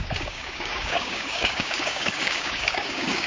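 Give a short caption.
Water splashing and lapping as dogs wade in shallow water at the shore, a steady wash of small splashes.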